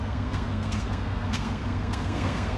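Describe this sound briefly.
A steady low rumble with irregular sharp clicks and knocks over it.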